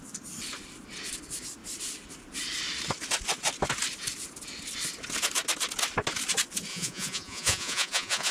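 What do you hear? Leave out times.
Handling sounds on a workbench while balsa sheets are laid out and lined up.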